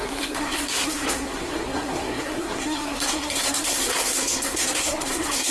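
Eating sounds of several people eating with their hands: scattered short wet smacks and clicks of chewing and fingers picking at food. The loudest is about half a second in, with a thicker run in the middle, over a faint steady hum.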